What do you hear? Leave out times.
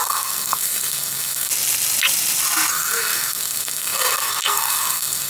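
A woman kissing: a short hummed 'mm' falling in pitch.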